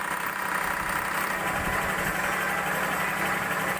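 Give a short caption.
Milling machine running steadily with a hum and a steady whine as its cutter mills spline teeth along a steel shaft.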